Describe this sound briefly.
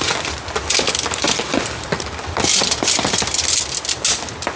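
A Nemo Kunai 2P tent being pitched: its nylon fabric rustles and crinkles while the tent poles are handled, giving scattered clicks, knocks and several dull thumps.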